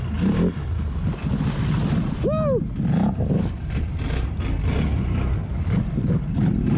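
Can-Am Renegade XMR 1000R ATV's V-twin engine running under load as the quad wades through deep water, with water churning and splashing around it. A short high rising-and-falling whoop about two and a half seconds in.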